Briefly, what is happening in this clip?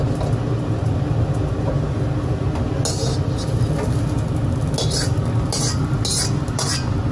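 Metal ladle clinking and scraping against a wok while fried rice is stir-fried.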